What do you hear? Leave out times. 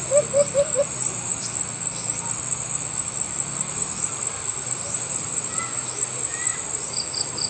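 White-eared brown dove (alimokon) calling.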